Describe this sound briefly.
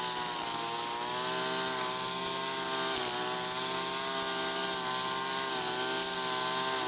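Makita EM3400U two-stroke brushcutter running at high revs with its nylon-line head cutting grass.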